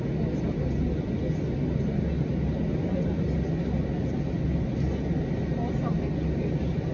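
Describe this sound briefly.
Boeing 787 Dreamliner's jet engines at taxi power, a steady low rumble heard through terminal window glass.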